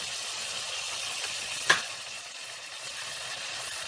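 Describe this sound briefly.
Potatoes and onion-tomato masala sizzling as they are sautéed in a stainless steel pot, with a wooden spoon stirring and knocking sharply against the pot a few times.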